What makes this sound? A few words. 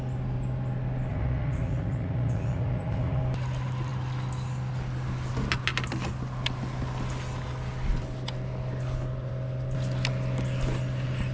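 motor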